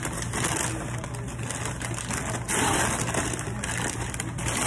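Brown paper fast-food bag rustling and crinkling as it is opened and rummaged through by hand, with a louder burst of crumpling about three seconds in.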